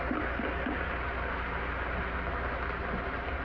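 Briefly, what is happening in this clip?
Pan of sautéed vegetables sizzling with a steady hiss as pink salmon is scraped into it from a bowl.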